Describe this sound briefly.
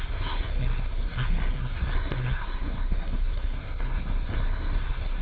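Steady low rumble of a vehicle engine running, with a few faint clicks and knocks.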